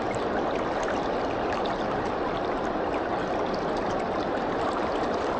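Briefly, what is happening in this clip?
Shallow river water flowing, a steady even rush with faint small splashes.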